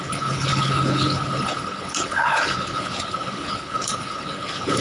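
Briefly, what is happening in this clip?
Wet eating sounds: fingers pulling apart slimy raw fish flesh and a mouth chewing it.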